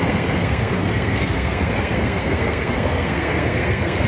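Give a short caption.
Steady outdoor rumble of wind buffeting a handheld phone microphone, mixed with street traffic noise.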